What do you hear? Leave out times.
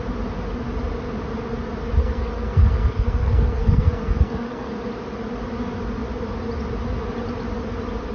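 A swarm of honey bees in flight, thousands of wings making a dense, steady buzzing hum as the swarm moves into a swarm trap.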